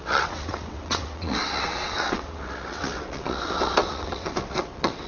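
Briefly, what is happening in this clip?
Hands handling gear and fittings on a plastic fishing kayak: scattered light clicks, taps and rustling.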